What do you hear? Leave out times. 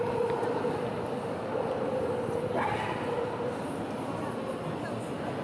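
Dachshunds yipping and whining over background crowd chatter.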